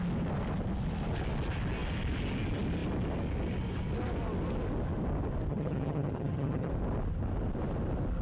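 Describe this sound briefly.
Loud, steady street traffic noise with wind buffeting the microphone.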